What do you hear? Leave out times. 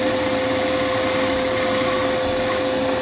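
Wood lathe running steadily with a constant motor hum, while a bowl is worked on it: several stretches of higher hiss come and go as the tool or abrasive bears on the spinning wood.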